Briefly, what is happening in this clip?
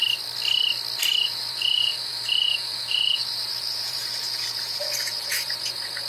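Night insects calling: a steady high-pitched trill.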